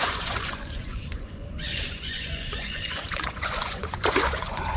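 Water sloshing at the river's edge, with a bird calling for a second or two about two seconds in.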